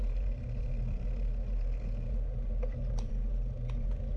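Steady low rumble of wind and rolling tyres on the bare built-in microphone of a GoPro Hero 5 riding on a bicycle over a wet street. A few sharp clicks and rattles from the bike come in the second half.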